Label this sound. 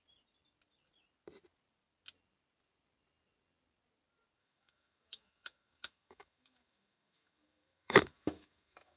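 desoldering pump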